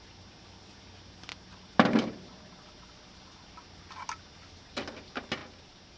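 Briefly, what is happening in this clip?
Hands working electrical wire while splicing on longer leads: a few small clicks and rustles over a low background.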